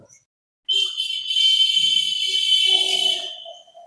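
A high, steady insect buzz, starting about a second in and fading out near the end.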